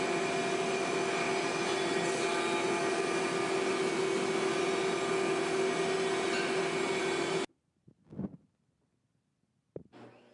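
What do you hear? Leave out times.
Benchtop thickness planer running loud and steady with one constant pitch, planing hardwood boards down to the same thickness.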